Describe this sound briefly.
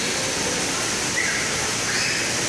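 Steady rush of running and splashing water from a children's water play area, with scattered voices and shouts of people in the background.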